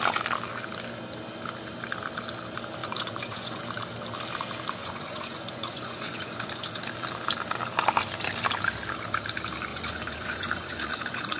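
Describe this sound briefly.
Water running from a tap into a small sieve cup of soil in a sink, splashing and draining as a 100 g soil sample is washed through the sieve.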